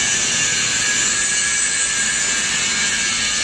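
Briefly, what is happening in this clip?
Hydraulic power unit of a scrap metal baler running: a steady high pump whine over constant hiss.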